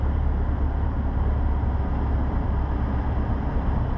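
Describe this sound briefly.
Cessna 150's four-cylinder Continental O-200 engine at idle throttle, heard inside the cabin as a steady low drone under rushing airflow noise as the plane lands.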